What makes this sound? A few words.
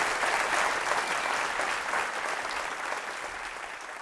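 applause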